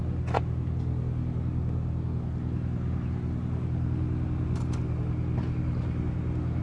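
Grob G115E trainer's four-cylinder Lycoming piston engine and propeller running steadily as the plane flies just above a grass airfield, with a sharp click about half a second in.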